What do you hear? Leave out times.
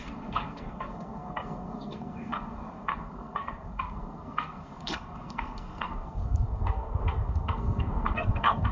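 Turkey calling.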